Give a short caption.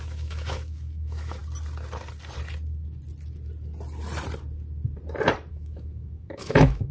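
Low steady hum with faint scattered clicks.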